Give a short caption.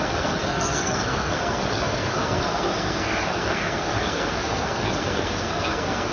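Outdoor lakeside ambience: small birds give short, high chirps now and then over a steady low background noise.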